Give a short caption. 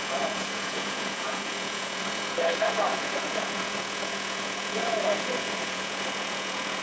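Steady electrical hum with faint voices in the background.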